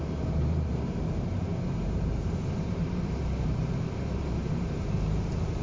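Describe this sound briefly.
Otokar Kent C city bus driving, heard from inside the passenger cabin: a steady low rumble of engine and road noise, with a couple of faint clicks.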